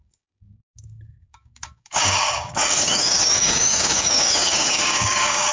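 Old Wolf electric drill being test-run: switched on briefly, then run for about three seconds at full speed with a high whine that rises and then sinks in pitch as it slows, running smoothly and in working order.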